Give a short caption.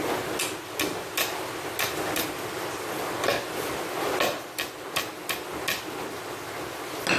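Kitchen knife used in place of a screwdriver on a cabinet's screws, the metal blade clicking and scraping against the screw heads and knocking on the panel in sharp, irregular taps.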